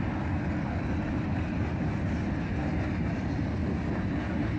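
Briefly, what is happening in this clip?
Cars of a Norfolk Southern mixed freight train rolling past: a steady, unbroken rumble of steel wheels on the rails.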